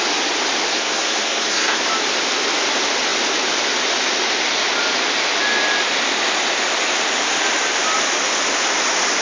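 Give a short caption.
Creek water rushing steadily over a small rocky waterfall.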